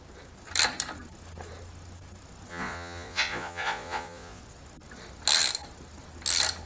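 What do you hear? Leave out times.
Ratchet wrench clicking as nuts are tightened down on the rocker arm assembly of an air-cooled VW engine.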